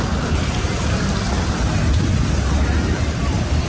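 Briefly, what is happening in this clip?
Wind rumbling unevenly on a phone microphone over a steady hiss.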